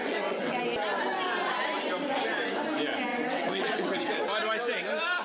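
Many people chatting at once: a babble of overlapping conversations, no single voice standing out.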